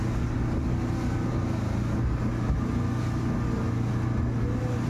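Outboard motor of a speedboat running steadily at speed close by, under the load of towing a banana boat, with the rush of the churning wake.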